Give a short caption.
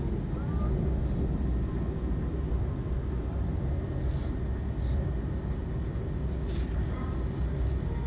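Steady jet-engine and airflow noise inside an airliner cabin in flight, heard at a window seat beside the engine.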